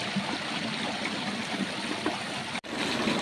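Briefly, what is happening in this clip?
Water from a small artificial rock cascade splashing steadily over stones into a garden pond.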